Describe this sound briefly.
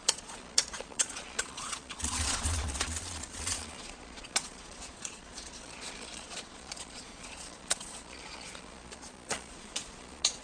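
Close-miked chewing of fried chicken: wet mouth sounds with many sharp crunching clicks at an uneven pace.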